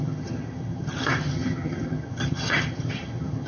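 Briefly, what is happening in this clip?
Kitchen knife slicing through a white onion and striking a plastic cutting board.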